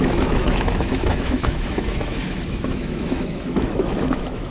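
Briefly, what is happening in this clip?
Giant Reign 29 mountain bike descending rocky singletrack: tyres rolling over dirt and rock, with frequent short knocks and rattles from the bike, over a steady low rumble of wind on the camera's microphone.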